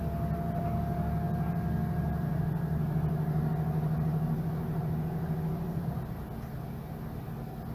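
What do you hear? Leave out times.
Mercedes-Benz Citaro G articulated bus's OM457hLA six-cylinder diesel engine running steadily under power.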